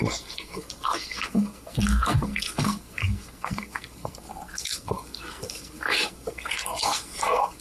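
Close-miked chewing of a mouthful of French fries: irregular wet smacks and clicks of lips and tongue.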